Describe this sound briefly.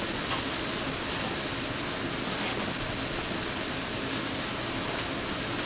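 Sausage patties sizzling steadily in a frying pan, with a few faint pops of spattering fat.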